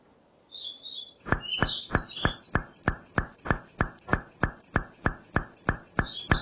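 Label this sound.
knocking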